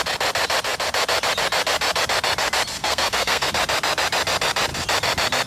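Spirit box scanning through radio stations: a steady hiss of static chopped into short, even pulses several times a second.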